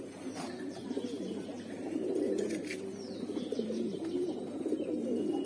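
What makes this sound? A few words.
pigeon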